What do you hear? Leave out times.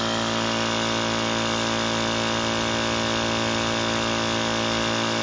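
Tuxing portable water-cooled high-pressure PCP air compressor running steadily under load, a constant motor-and-piston hum as it pumps toward 3,000 PSI.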